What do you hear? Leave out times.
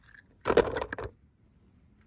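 Small die-cast metal toy cars clinking and rattling as they are handled.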